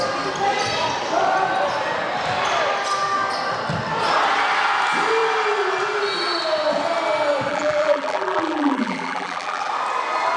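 Basketball game on a hardwood gym court: a ball bouncing, sneakers squeaking and players and spectators calling out over a steady crowd din.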